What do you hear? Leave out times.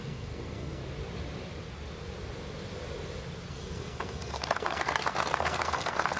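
Steady low background hum.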